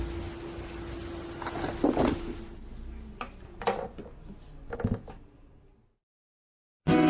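A few sharp clicks and knocks over a faint steady hum, then a second of silence, after which acoustic guitar strumming starts loudly near the end.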